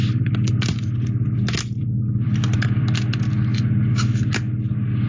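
Pieces of a CubicFun foam-board 3D puzzle being pressed out of their card sheet and handled: a run of sharp clicks and snaps, the loudest about a second in and just before two seconds. A steady low hum runs underneath.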